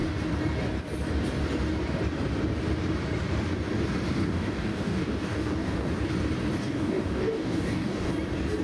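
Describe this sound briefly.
Coal hopper cars of a freight train rolling steadily past, their steel wheels clattering over the rails in a continuous loud rumble.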